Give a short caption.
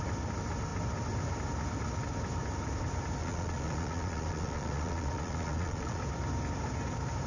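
Bizon Z040 combine harvester running steadily while it unloads grain through its auger into a trailer: a constant engine drone with a thin, steady whine over it.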